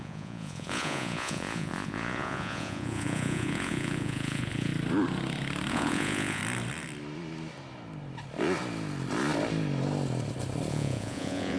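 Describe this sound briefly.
Several motocross bikes running on the track, their engines revving up and falling back again and again as they accelerate, shift and back off, with more than one bike often heard at once.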